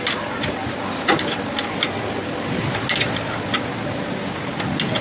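Irregular sharp metal clicks and clinks of a 13 mm ring spanner on a motor mounting nut and steel bracket as the bolt is tightened, the spanner being worked back and forth; two clinks stand out, about a second and a half and three seconds in.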